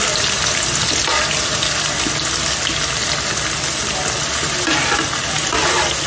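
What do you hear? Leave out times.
Sliced onions sizzling as they fry in hot ghee in a steel kadhai, with a metal ladle scraping and clinking against the pan as they are stirred.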